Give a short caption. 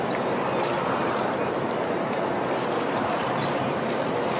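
Steady harbour sound of wind and water with a faint low engine hum from the SeaBus passenger catamaran Burrard Beaver passing across the water.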